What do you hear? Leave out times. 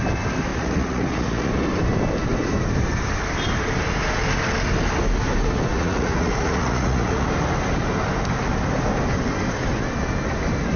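Silence.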